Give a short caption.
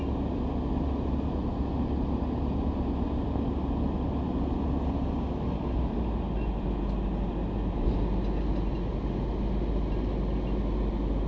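Steady low drone of running heavy machinery, with a few steady tones in it.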